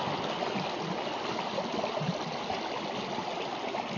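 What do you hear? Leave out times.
Shallow mountain river running over stones: a steady burble of water.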